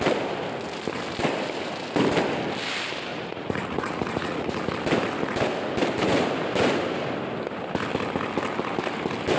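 Consumer fireworks firing and bursting overhead: a dense, unbroken run of loud bangs and crackles from rockets and aerial shots, with a sharper bang about two seconds in.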